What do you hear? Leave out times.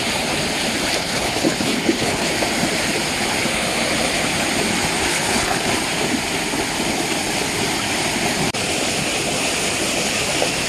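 Fast-flowing water rushing steadily down a narrow concrete-lined canal.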